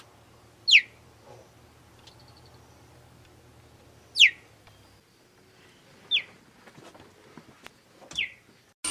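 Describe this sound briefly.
A few short, falling bird chirps over a quiet background.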